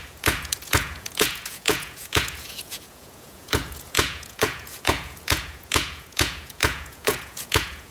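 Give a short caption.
Hafted stone axe chopping into a green black walnut sapling trunk.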